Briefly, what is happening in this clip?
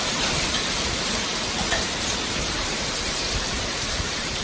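Hailstorm: hailstones and rain falling hard, a dense steady hiss with scattered sharper ticks of stones striking, slowly easing off.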